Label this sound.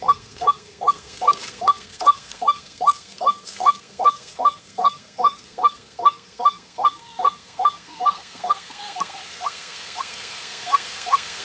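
waterhen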